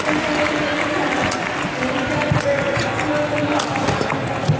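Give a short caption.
Badminton rally in an arena.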